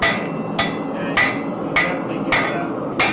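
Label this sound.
hammer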